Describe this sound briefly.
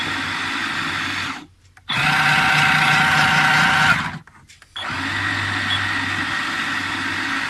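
Raymarine tillerpilot's electric motor and gearbox driving the pushrod in several runs with short pauses between them. Two of the runs are louder and carry a whining grind. A grinding noise on the outstroke is the symptom of bearing endfloat: the plastic disc that holds the bearing in has been destroyed, letting the bearing and shafts float.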